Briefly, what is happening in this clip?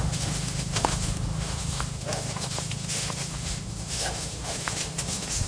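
Footsteps crunching through dry fallen leaves.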